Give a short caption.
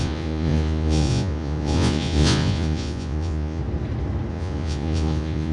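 Inside a moving Railjet passenger train: the steady low rumble of the carriage running along the track.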